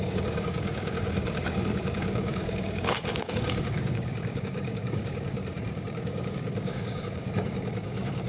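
Car engine idling steadily, with one sharp crack about three seconds in as the plastic toy breaks under the tyre.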